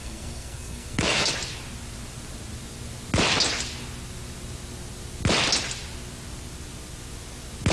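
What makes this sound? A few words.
pistol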